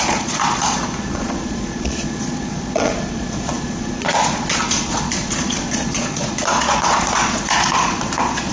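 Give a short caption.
Two eggs being beaten with a fork in a plastic container: rapid clicking and tapping of the fork against the container, in bursts with short pauses.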